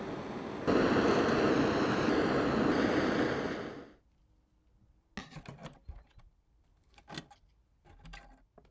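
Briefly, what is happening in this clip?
Sharp clicks and knocks of hands and tools working on a wooden case.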